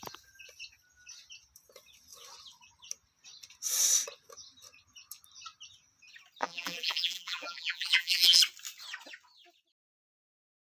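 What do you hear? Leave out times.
Chickens clucking, with a faint steady high tone behind them.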